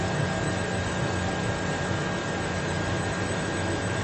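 Steady electrical hum and hiss with a faint high, steady whine: the background noise of the voice-over recording between sentences.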